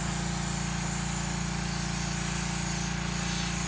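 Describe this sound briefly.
Pressure washer running steadily with a constant machine drone, its jet hissing against the underside of a pontoon tube while cleaning crud off the hull. The hiss of the spray swells and fades as the wand moves.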